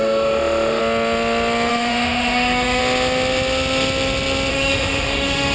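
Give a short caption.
Onboard sound of a 1965 Brabham BT15 historic Formula 3 car's 1-litre engine at full racing revs, with wind rush in the open cockpit.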